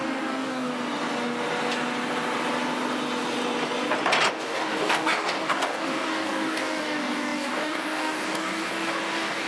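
Diesel engine of a tracked hydraulic excavator running steadily under load while it digs a trench, its pitch shifting a little as the hydraulics work. A short cluster of sharp knocks comes about halfway through.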